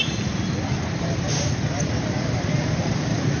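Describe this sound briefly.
Dense motorbike and car traffic passing close by: many small engines running together in a steady drone.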